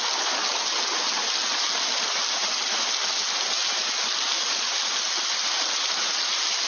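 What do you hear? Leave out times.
Steady rainfall, an even hiss with no thunder rumble.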